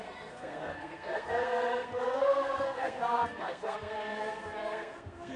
Kirkos, Addis Ababa, Éthiopie - Songs for wedding at the Ghion Hotel
Une dizaine d'hommes, une dizaine de femmes entonnent plusieurs chansons pour célébrer le mariage d'un couple qui se déroule. Beaucoup de caméras et d'appareils photos captent cet évènement, ainsi que les autres mariages autour. Il fait très beau. Un grand Soleil illumine la scène.